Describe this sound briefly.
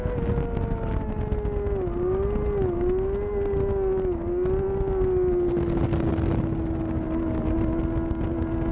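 Yamaha R6 600 cc inline-four racing engine at high revs, heard onboard with rushing wind.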